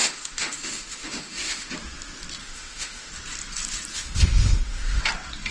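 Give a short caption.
Scattered light clinks and taps of a metal wire grill basket being handled and closed over food.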